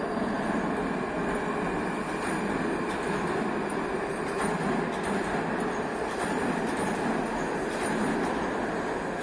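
Metro train departing from the platform and running close past, a loud steady rumble of wheels and traction motors with a few short clicks.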